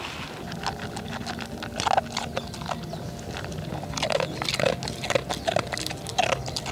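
A dog eating from a bowl: irregular crunching and chewing, loudest about one and a half seconds in.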